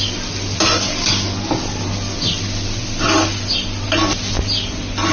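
A metal spoon stirring and turning fried rice in a non-stick kadhai on the heat, in a series of short, irregular scrapes, with a light sizzle and a low steady hum underneath.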